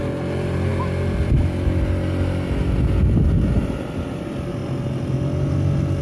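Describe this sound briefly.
A motorboat underway.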